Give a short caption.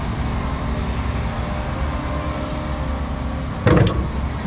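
Hydraulic excavators working, their diesel engines running steadily.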